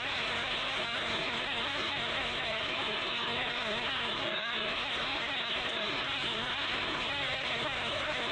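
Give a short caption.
F-27C Stryker RC flying wing's electric motor and pusher propeller whining at one steady pitch under loud, constant wind rush on the onboard camera's microphone, the plane cruising at an even throttle.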